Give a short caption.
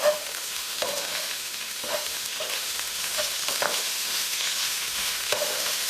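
Onions and fresh curry leaves sizzling in hot oil in a nonstick pan while a wooden spatula stirs them.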